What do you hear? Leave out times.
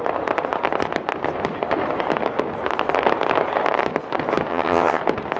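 Aerial fireworks display: a dense, unbroken run of rapid crackles and small pops from bursting shells and crackling effects.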